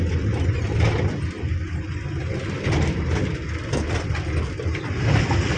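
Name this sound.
truck engine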